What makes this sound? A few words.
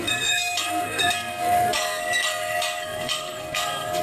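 temple bell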